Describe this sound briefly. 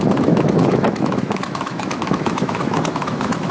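Hooves of a trotting horse pulling a two-wheeled cart, clip-clopping quickly on a paved road, over a steady rushing noise.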